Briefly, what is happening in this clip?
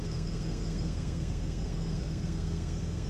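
Robinson R66 turbine helicopter in flight, heard from on board: a steady, loud drone of engine and rotors with a thin high whine running through it.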